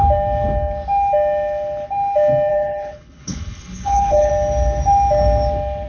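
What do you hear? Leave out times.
Train door-closing chime.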